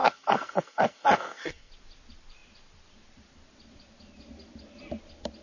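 Laughter in quick repeated bursts, cut off about one and a half seconds in. Then a quiet outdoor background follows, with faint, quickly repeated bird chirps and one sharp snap a little past the middle.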